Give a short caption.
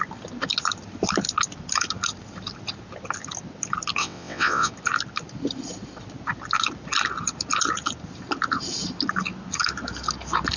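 Bubble gum chewed close to the microphone.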